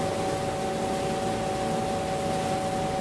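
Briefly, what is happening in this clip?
Film winder of a high-speed PVC cling film cast line running.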